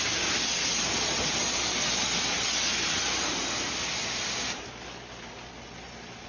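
AR630-TSS pressure washer spraying water onto a stainless steel kitchen exhaust hood and plastic sheeting: a loud, steady hiss that cuts off about five seconds in as the spray stops. The washer's motor and pump keep running with a quieter, low steady hum.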